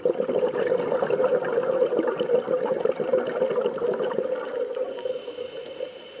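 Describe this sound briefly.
Underwater bubbling from a scuba diver's exhaled air.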